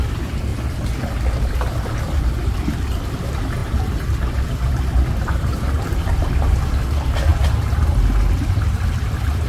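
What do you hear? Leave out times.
Water trickling and splashing steadily into a garden koi pond, faint, over a low rumble.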